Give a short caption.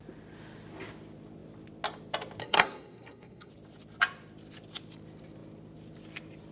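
Irregular metal clinks and clanks of a pry bar and awl knocking against the steel coil spring and its retainer bracket while the bracket is lined up with its bolt hole.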